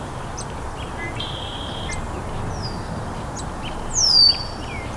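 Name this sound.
bird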